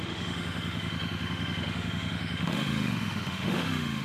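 A 2017 Triumph Bonneville Bobber's 1200 cc parallel-twin engine idles, then its throttle is blipped twice, about a second apart, from a little past halfway. Each rev falls back to idle.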